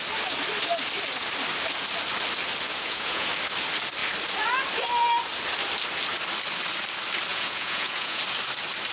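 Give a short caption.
Steady rain falling on a cobbled street, a dense even patter of drops.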